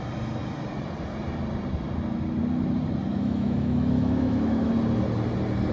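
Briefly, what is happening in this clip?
Oshkosh M1070 heavy tractor's Detroit Diesel 8V-92 two-stroke V8 diesel running as the truck pulls away and drives off across gravel. The engine fades with distance.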